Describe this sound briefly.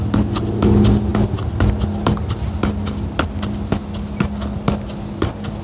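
Soccer ball being juggled on the foot.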